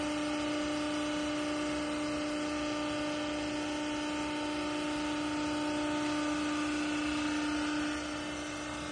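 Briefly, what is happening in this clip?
Vertical hydraulic baler's electric pump motor running with a steady hum.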